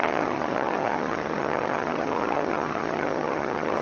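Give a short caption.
Continuous rumbling of explosions from an air strike on a ground target, with no single blast standing out. The sound is dull, with nothing above the mid-range, as on an old film soundtrack.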